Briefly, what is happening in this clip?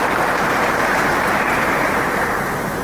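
An audience applauding.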